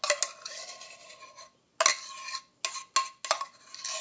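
A metal spoon scraping and clinking against the inside of a stainless steel milk-frothing pitcher as thick frothed milk is scooped out, about six sharp clinks with a short metallic ring and softer scraping between them.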